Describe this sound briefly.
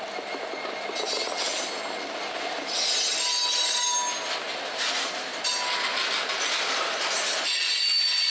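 Freight cars rolling on steel rails with steel wheels squealing.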